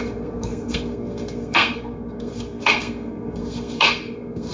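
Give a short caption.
Kitchen knife cutting a cucumber into chunks on a wooden cutting board.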